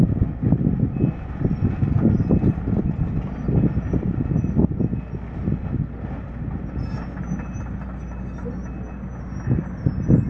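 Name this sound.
engine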